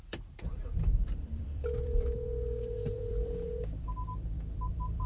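A telephone ringing tone inside a car's cabin: one steady two-second tone as the call rings out, then a few short higher beeps near the end, over a low rumble.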